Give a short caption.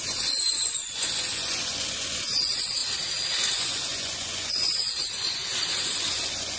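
Petrol brush cutter cutting ripe rice stalks, its small engine running continuously with a high whine that rises and falls again and again as the throttle is worked.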